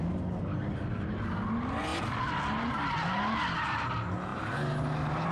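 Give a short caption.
Mk2 Toyota Supra (MA61) straight-six revving up and down repeatedly while drifting, with tyres squealing and skidding on tarmac.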